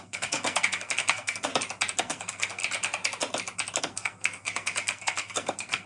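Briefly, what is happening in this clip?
Fast typing on a Razer BlackWidow V2 mechanical keyboard with clicky Razer Green switches: a dense, continuous run of sharp key clicks, extremely loud.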